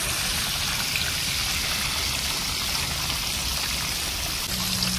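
A whole lamb sizzling in hot fat and juices in a large aluminium cooking pot: a steady, even hiss.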